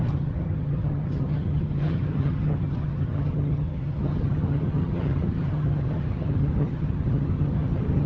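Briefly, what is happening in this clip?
Outdoor city ambience with a steady low rumble of wind buffeting the microphone.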